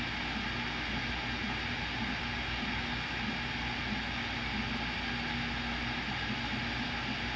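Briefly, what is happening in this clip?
CNC router spindle running at high speed while drilling holes in a copper-clad circuit board, along with the dust extraction on its head, a steady whine over a constant rush of noise.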